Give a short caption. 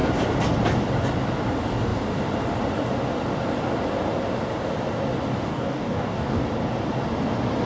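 A steady low mechanical hum over background noise.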